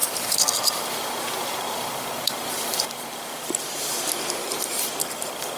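Small metal clicks of a cheap folding multi-tool being handled as its tools are folded and the scissors opened out: a quick run of light clicks at the start, one sharp click about two and a half seconds in, the loudest, then a few faint ticks.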